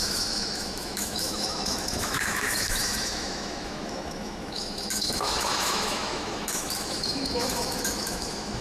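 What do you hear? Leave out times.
Épée fencers' footwork on a metal piste: shoes scuffing and sliding, with sharp stamps of lunges and advances.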